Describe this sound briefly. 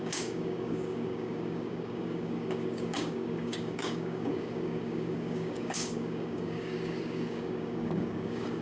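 Tarot cards being handled and drawn from the deck and laid on the table: a handful of short clicks and snaps at irregular intervals.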